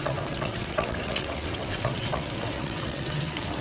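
Akara bean fritters deep-frying in hot oil: a steady bubbling sizzle with scattered small crackles and pops.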